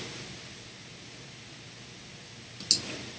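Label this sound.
computer mouse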